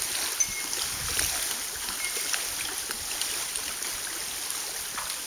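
Small waves lapping at the lake shore and dock, a steady wash with scattered light splashes and ticks. A gust of wind rumbles on the microphone about a second in.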